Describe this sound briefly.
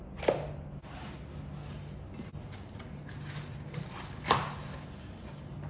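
Cardboard packaging and plastic wrap being handled: a box sliding, cardboard scraping and plastic crinkling, with a few sharp knocks as the box and pot are set down on the table.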